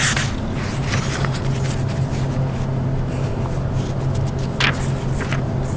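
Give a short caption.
Indoor library ambience.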